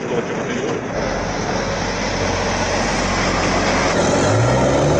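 Heavy semi-trailer truck driving past close by, its engine and tyre noise building, with the engine note climbing near the end.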